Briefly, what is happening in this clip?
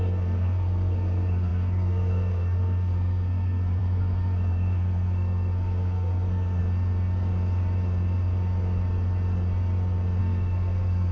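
Sidewalk snow-clearing machine's engine running at a steady speed, a constant low hum heard from inside its cab.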